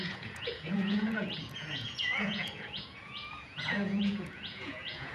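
Birds calling: a sharp high note repeated about three times a second, with other chirps mixed in. Low voice-like sounds come and go beneath them.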